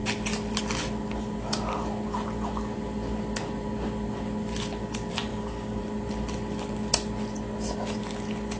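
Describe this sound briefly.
Scattered faint clicks and crinkles of a plastic freezer-pop sleeve being handled, squeezed and sucked on, over a steady low electrical hum.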